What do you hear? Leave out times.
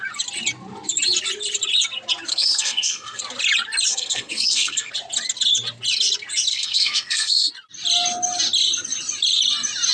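Budgerigars chirping and chattering rapidly in high-pitched calls.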